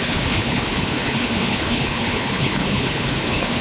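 Steady hiss of biryani masala frying in oil in a pan.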